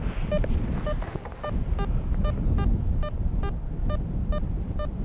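Garrett ACE Apex metal detector beeping as its coil is swept back and forth over a buried target: short pitched beeps at about two a second, mostly at one pitch with an occasional lower or higher one. The target reads around the mid-60s to 70s.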